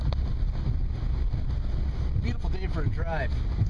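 Fiat 500 driving, heard from inside the cabin: a steady low rumble of road and engine noise. A brief voice sounds from about two and a half seconds in.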